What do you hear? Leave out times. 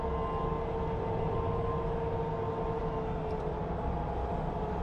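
Bobcat compact track loader (tracked skid steer) running, heard from inside its cab: a steady low engine drone with an even, high whine over it.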